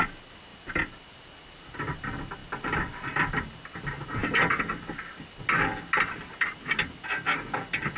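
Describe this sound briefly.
Dungeness crab's legs clicking and scraping on the crab trap's wire mesh underwater.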